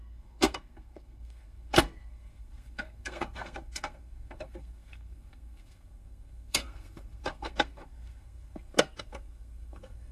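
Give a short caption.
Irregular sharp metal clicks and taps, about a dozen, some with a brief ring, as a metal cover plate is set over a 50-amp receptacle in a metal electrical box and screwed down with a screwdriver.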